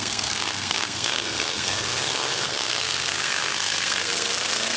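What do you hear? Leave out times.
Several chain-stock demolition derby cars' engines running and revving at once, their pitches rising and falling over and over and overlapping.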